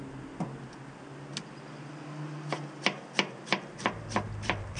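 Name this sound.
frying, knife chopping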